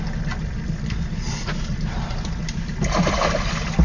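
Hooked coho salmon splashing at the surface beside the boat about three seconds in, over a steady low hum, with a sharp thump against the boat near the end.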